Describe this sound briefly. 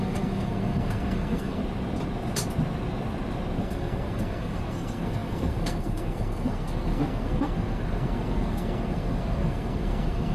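Scania P360 dump truck's diesel engine running with the truck under way, a dense low rumble with road and chassis noise.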